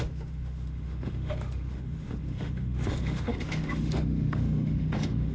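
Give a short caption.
Sharp metallic clinks and knocks as a car's front-end parts, a metal pipe and rubber hoses, are pulled off and handled.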